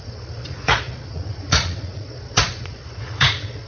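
Four evenly spaced chopping strikes, about one a second, of a blade cutting into bamboo stems. Under them runs a steady high-pitched drone of insects.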